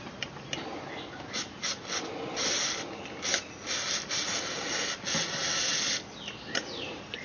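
Aerosol brake cleaner sprayed through its straw into a leaf blower's small carburetor in several short hissing bursts, the longest about a second, flushing out passages gummed up with gelled fuel. Light clicks of small metal parts being handled come between the bursts.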